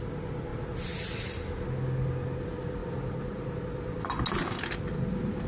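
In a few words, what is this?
metal parts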